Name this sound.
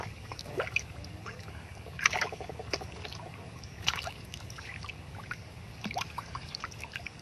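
water splashing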